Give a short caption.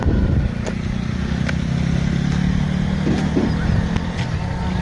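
A small vehicle's engine running steadily while under way, a continuous hum with scattered sharp rattles and knocks.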